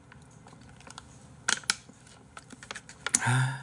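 Scattered sharp clicks and taps, two louder ones just under two seconds in, then a short low vocal sound near the end.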